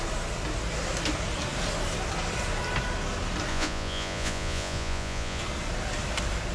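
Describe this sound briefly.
Steady street noise: a continuous low rumble like passing traffic, with scattered sharp clicks and knocks.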